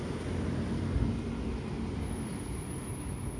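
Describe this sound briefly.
Steady road traffic noise, a low rumble of vehicles with no single engine standing out.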